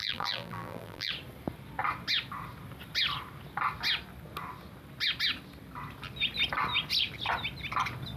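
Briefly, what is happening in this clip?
Small birds chirping.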